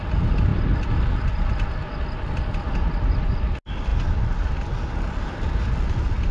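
Wind rushing over the microphone during a bicycle ride, a steady low rumble with no voice. The sound cuts out for an instant about three and a half seconds in.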